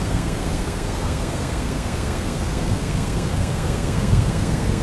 Sound effects > Other
Relatively quiet room atmosphere. The Zoom H2essential recorder was used to record this sound.